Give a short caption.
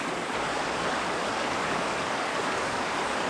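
Shallow river rapids: water rushing steadily over stones.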